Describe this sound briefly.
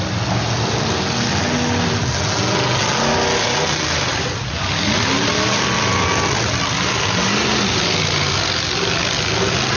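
Several full-size demolition derby cars' engines revving hard over one another, their pitch rising and falling, with occasional bangs as cars collide. Voices from the crowd sound underneath.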